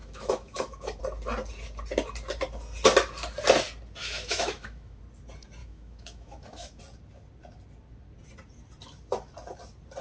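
Cardboard and plastic mouthguard packaging being opened and handled: a quick run of crinkles, rustles and sharp clicks, loudest about three to four seconds in, then quieter handling with a few more clicks near the end.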